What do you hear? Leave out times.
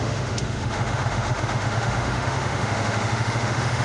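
Praga V3S military truck's air-cooled six-cylinder diesel running under way, heard from inside the cab.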